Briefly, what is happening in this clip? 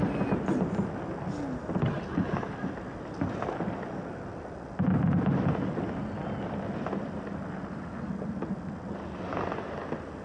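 Fireworks going off.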